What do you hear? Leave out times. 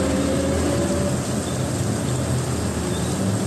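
Heavy rain pouring steadily, heard from inside a parked car, with motorbikes and cars passing through standing water on the street.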